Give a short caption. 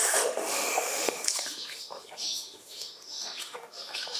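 Close-miked chewing, biting and sucking on braised beef knuckle, with many small mouth clicks.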